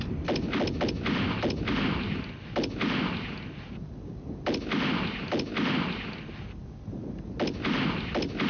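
A dozen or so rifle shots from British Army SA80 rifles with optical sights, fired singly and in quick uneven groups at range targets, each crack followed by a short echo.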